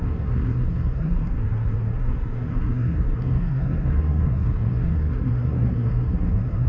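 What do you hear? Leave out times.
1997 Ford F-350's 7.3-litre Power Stroke turbo diesel running under way, heard from inside the cab.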